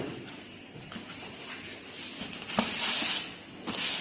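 Foam-packed ECG machine being lifted out of its box and set on a desk: foam packing blocks rubbing and rustling, with a couple of light knocks, about a second in and near three seconds.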